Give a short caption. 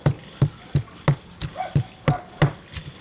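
Stone pestle pounding garlic and chili in a stone mortar.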